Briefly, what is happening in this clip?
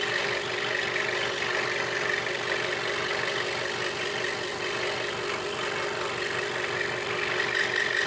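Hegner Multicut 2S scroll saw running steadily, its reciprocating blade cutting a small piece of wood.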